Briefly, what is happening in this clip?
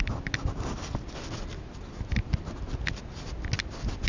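Handling noise of a hand-held camera: irregular small clicks and rubs of fingers on its case.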